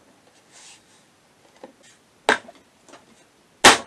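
Two sharp clicks about a second and a half apart, the second louder, as the side cover panel of a Veteran Sherman S electric unicycle is pressed down by hand and fitted into place. A faint rustle of handling comes about a second in.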